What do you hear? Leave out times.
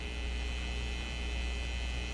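Steady low electrical mains hum with a faint hiss, unchanging throughout.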